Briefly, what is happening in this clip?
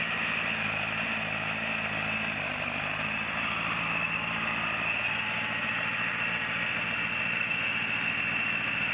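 1957 Ford 841 tractor's four-cylinder engine running steadily as the tractor is driven.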